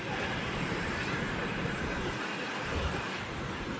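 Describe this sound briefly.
Floodwater rushing over an overflowing small check dam, a steady roaring rush with wind buffeting the microphone.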